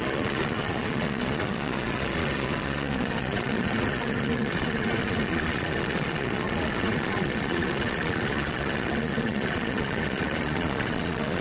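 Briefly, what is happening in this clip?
A vehicle's engine idling steadily close to the microphone, under an even background of street traffic.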